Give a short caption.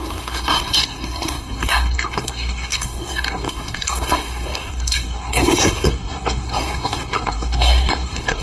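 Close-miked chewing and biting of beef-tendon meatball soup: wet mouth clicks and crunchy crackles.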